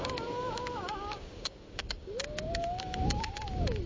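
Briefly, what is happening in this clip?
Wind buffeting the microphone with crackling and rumbling, over surf washing onto the beach. Through it come about three drawn-out vocal cries that rise and fall in pitch, the longest one late on, from people wading barefoot in the cold sea.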